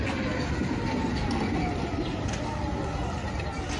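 A bicycle rolling over a rough paved street: a continuous rumble and rattle with scattered sharp clicks, and a faint falling whine in the middle.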